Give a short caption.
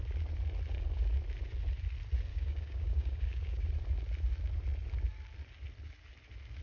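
Wind buffeting the microphone of a handheld recorder on a moving bicycle.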